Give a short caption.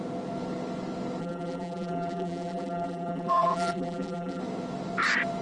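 Steady drone of the Cessna P210R's piston engine and propeller in cruise flight, heard inside the cabin.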